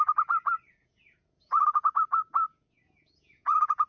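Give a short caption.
Zebra dove (perkutut) singing.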